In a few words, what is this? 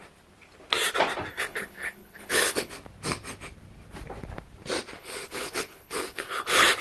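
breathing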